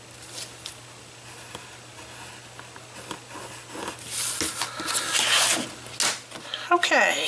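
Pencil drawing faintly along a clear ruler on a sheet of scrapbook paper, then the paper rustling and crackling loudly as the sheet is handled and lifted, with a short falling voice sound near the end.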